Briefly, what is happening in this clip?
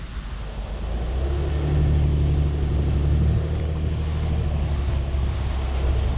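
A vehicle driving up a gravel road: a steady low rumble of engine and tyres, with wind buffeting the microphone.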